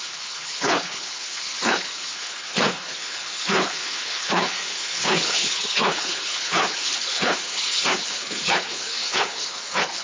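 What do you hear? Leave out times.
Steam locomotive no. 9351, a 2-6-0, pulling away from a standstill.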